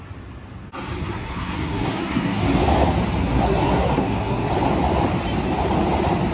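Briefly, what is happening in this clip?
Sydney Trains double-deck electric train running past along the platform, wheels clattering in an even rhythm.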